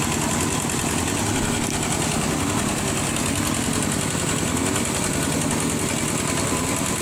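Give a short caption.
A small engine running steadily at an even pace, with no change in speed.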